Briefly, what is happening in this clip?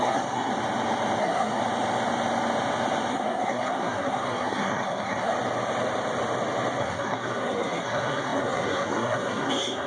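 Truck engine running steadily to power a truck-mounted Hiab knuckle-boom crane's hydraulics while the crane holds a forklift on its hook.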